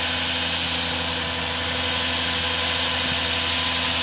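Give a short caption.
Sludge suction truck's engine running steadily while a heavy stream of muddy liquid gushes out of its tank and splashes into a concrete pit, a constant hum under a rushing, splashing hiss.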